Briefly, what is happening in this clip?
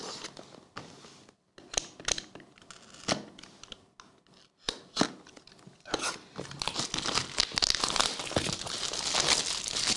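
Plastic shrink-wrap being torn and peeled off sealed trading-card boxes, crinkling in several long stretches, with short knocks as the cardboard boxes are handled.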